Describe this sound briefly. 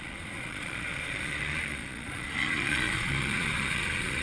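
Motorcycle riding through city traffic: a steady rush of wind and road noise with the bike's engine underneath.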